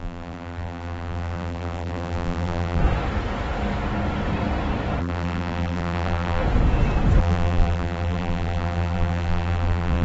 Tongxiao Township, Miaoli County - in the park
Traffic sound, The train runs through
Zoom H2n MS+XY +Spatial audio
Miaoli County, Taiwan, 24 March 2017, 11:53